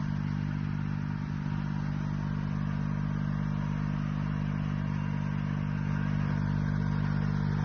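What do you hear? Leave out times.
Tractor engine running steadily under load while pulling a four-row pneumatic precision planter, with a steady higher whine above the engine note.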